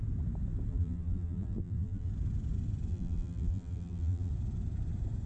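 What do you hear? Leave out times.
Wind buffeting the camera microphone: a steady low rumble.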